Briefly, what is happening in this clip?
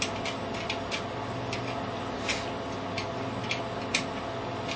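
Dangerfield mortice pick clicking against the levers inside a curtain-type mortice lock as the lock is picked: irregular light metallic clicks, a few louder ones among them, over a steady background hum.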